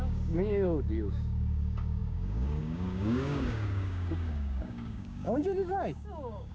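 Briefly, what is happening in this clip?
Can-Am Maverick X3 side-by-side's engine running steadily at low revs, heard from inside the open cockpit.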